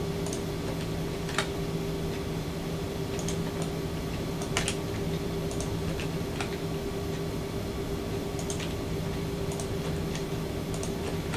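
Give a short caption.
Scattered, irregular clicks of computer keys and a mouse as a 3D model is edited, over a steady low hum.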